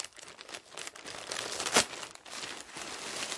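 Plastic poly mailer bag being torn open and crinkled by hand, with one short, loud rip a little past halfway.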